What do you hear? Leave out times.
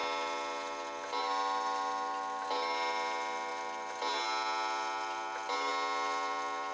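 Vintage carved wooden striking wall clock: faint pendulum ticking, a few small clicks.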